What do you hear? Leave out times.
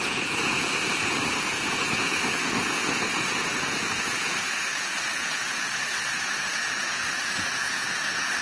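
Silver birthday-cake fountain candles burning with a steady spraying hiss, its pitch sinking slowly as they burn down.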